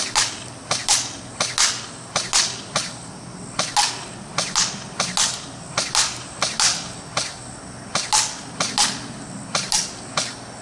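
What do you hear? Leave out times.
Echo 1 M4A1 airsoft electric rifle firing on semi-auto.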